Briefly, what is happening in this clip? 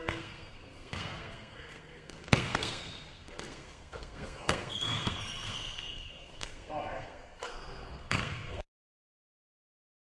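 Basketball bouncing and thudding on a hardwood gym floor during play, with short sneaker squeaks and brief voices of the players.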